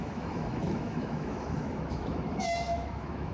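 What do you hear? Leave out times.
ED4M electric train standing at a station platform.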